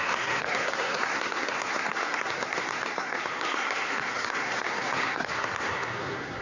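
Audience applauding. It starts suddenly and fades away over the last couple of seconds.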